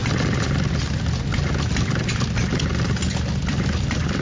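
Small scale-model gas engine running, with sharp clicks about twice a second over a steady low rumble.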